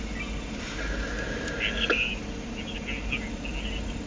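Steady low rumble inside a parked car's cabin, with a single sharp click about halfway through.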